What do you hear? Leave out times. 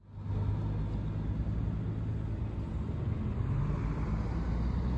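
Road traffic with city buses running.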